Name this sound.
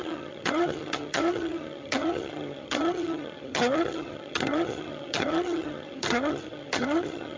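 car exhaust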